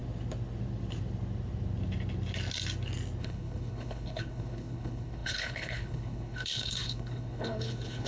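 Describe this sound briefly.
Small hard objects clinking and rattling as they are put into a gumball machine.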